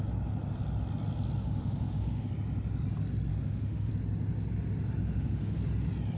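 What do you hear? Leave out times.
Inline skate wheels rolling over a concrete pier surface: a steady low rumble.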